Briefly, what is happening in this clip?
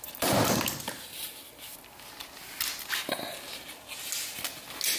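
Compressed-air hose quick-connect fitting being coupled.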